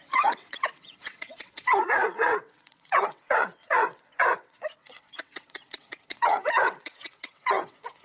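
Puppies barking and yipping in repeated short bursts as they play together, with sharp clicks in between.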